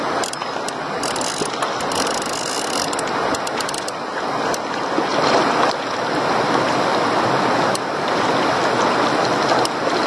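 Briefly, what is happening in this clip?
Shallow rocky stream running over stones in a steady rush, with scattered sharp clicks on top.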